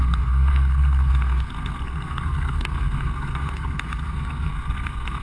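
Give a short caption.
Steady hiss of travel along wet streets in rain.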